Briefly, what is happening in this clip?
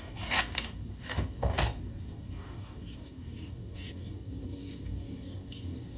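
A LOOK Blade clipless road pedal set down on a paper-covered kitchen scale.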